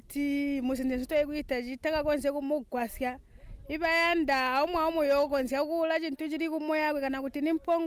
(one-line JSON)
{"title": "Sebungwe River Mouth, Binga, Zimbabwe - i'm Tema Munkuli Secretary of Simatelele Women’s Forum...", "date": "2016-07-19 11:00:00", "description": "Tema Munkuli is the Secretary of Simatelele Women’s Forum. Tema talks about the duties of the Forum’s 25 members and how they are organising themselves. Among the benefits for the women she mentions that the women are able to afford the school fees for their children and buying livestock such as goats.\na recording by Ottilia Tshuma, Zubo's CBF at Simatelele; from the radio project \"Women documenting women stories\" with Zubo Trust, a women’s organization in Binga Zimbabwe bringing women together for self-empowerment.", "latitude": "-17.75", "longitude": "27.23", "altitude": "502", "timezone": "Africa/Harare"}